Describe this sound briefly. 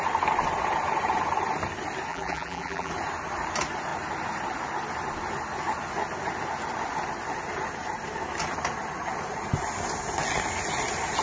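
Balls rolling along the plastic tracks and spiralling round the plastic funnels of a running Bandai Spacewarp ball coaster: a steady rolling rattle, with a few sharp clicks as balls strike track pieces.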